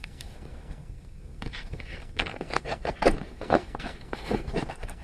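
Handling noise from a boxed replica wand and its foam insert being moved about: a run of short scrapes, taps and rustles, thickest from about two to five seconds in.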